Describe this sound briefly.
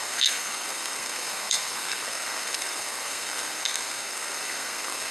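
Light, sharp clicks and taps of tiny miniature kitchen utensils being hooked onto the rail of a miniature utensil rack, at irregular intervals.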